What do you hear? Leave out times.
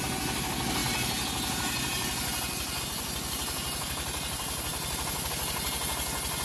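Homemade vertical bandsaw mill running steadily while slabs of teak are fed through the blade.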